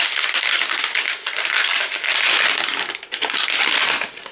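Paper wrapping crinkling and crackling as a bath bomb is unwrapped by hand, with a short pause about three seconds in.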